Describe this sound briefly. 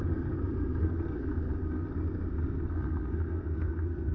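Airbus A320 cabin noise at a window seat during takeoff and climb: the jet engines' steady low drone mixed with rushing air.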